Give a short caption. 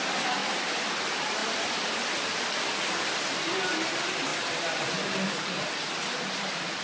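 Steady hiss of heavy rain falling during flooding.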